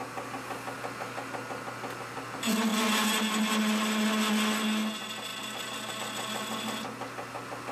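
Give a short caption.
A metal-working machine tool running steadily, cutting metal, with a constant hum and a fast, regular pulsing.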